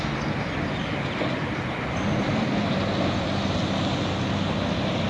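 Engine of a decorated cargo truck climbing away up a dirt mountain road, heard as a faint, steady low drone.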